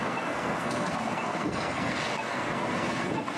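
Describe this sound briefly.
Street traffic noise as an electric trolleybus pulls up and passes close by.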